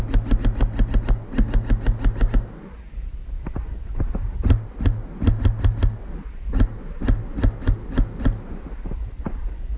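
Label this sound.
airsoft gun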